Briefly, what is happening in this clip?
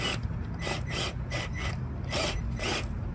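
Traxxas TRX-4M mini crawler stuck and binding under a rock lip.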